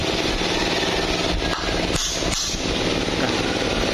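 Claw hammer driving a nail into a wooden beam, a few sharp blows about one and a half to two and a half seconds in, over a small engine running steadily.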